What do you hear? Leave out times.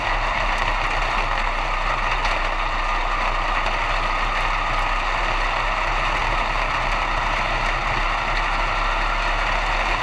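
B-Mod dirt track race car's V8 engine heard from inside the cockpit, running steadily with little change in pitch.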